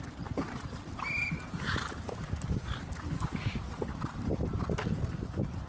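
Hoofbeats of several horses cantering on a dirt riding arena: many irregular dull thuds. A short high-pitched chirp comes a little over a second in.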